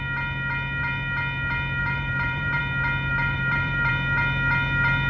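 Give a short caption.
Railroad crossing warning bells ringing in a fast, steady rhythm, sounding continuously because a stopped train is occupying the crossing. A steady low hum runs underneath.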